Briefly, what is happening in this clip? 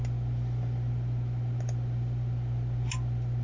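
Computer mouse clicks.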